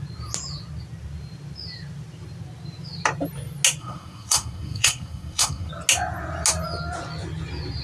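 Knob of an old Panasonic portable transistor radio being worked, giving a run of seven sharp clicks about two a second in the second half. Small birds chirp faintly over a low steady hum.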